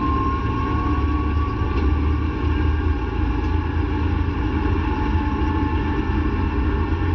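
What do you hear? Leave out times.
ATV engine running steadily at cruising speed, a constant low drone heard close up from the handlebars.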